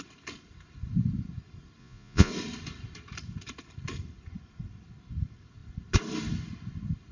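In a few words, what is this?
air rifle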